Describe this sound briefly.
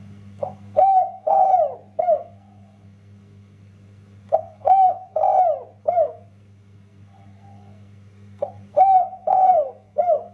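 Spotted dove (tekukur) cooing.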